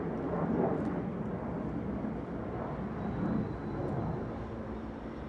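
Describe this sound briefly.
Twin J79 turbojets of an F-4EJ Phantom II jet fighter in flight.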